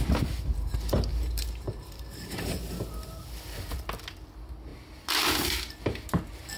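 A mug scooping dry grain feed from a plastic bin, with scattered clinks and rustles, then pouring it into a plastic bucket in a brief rush of grain about five seconds in.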